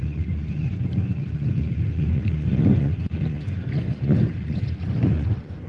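Wind buffeting the camera microphone: a steady low rumble, with a few brief soft swells.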